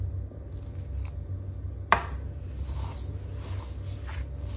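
Hands mixing flour, melted butter and water into samosa dough in a bowl: soft rubbing and squishing, with one sharp click about two seconds in. A steady low hum runs underneath.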